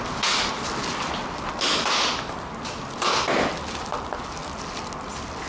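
Plastic bubble wrap rustling and crinkling as it is handled and pulled, in five short swishes, followed by two sharp clicks about halfway through.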